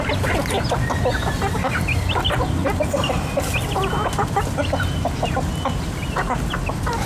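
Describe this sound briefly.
A flock of chickens clucking softly as they feed, with many quick taps of beaks pecking grain off the ground.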